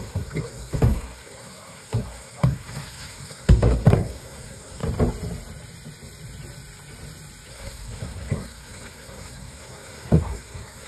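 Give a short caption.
Kitchen tap running into a stainless steel sink while an air fryer basket is scrubbed and rinsed by hand. Irregular knocks and bumps sound as the basket is handled against the sink.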